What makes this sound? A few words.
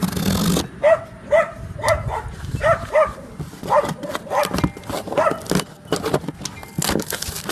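dog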